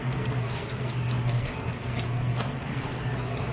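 A low steady hum under faint room noise.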